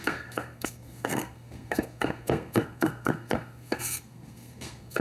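Kitchen knife chopping potato finely, with sharp, irregular chops about two to three a second and a brief pause near the end.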